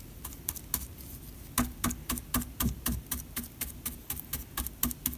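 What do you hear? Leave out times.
Paintbrush dabbing paint onto the surface.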